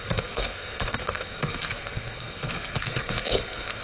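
Typing on a computer keyboard: a quick, irregular run of key clicks that stops shortly before the end.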